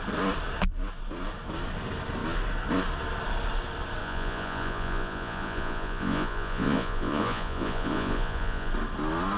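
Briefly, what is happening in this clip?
Honda CR250R dirt bike's 250cc two-stroke single-cylinder engine being ridden along a dirt trail, revving up and down over and over as the throttle is worked and gears change, its pitch repeatedly rising and falling.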